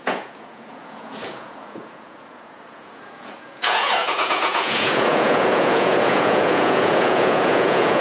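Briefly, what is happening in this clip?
A few light knocks.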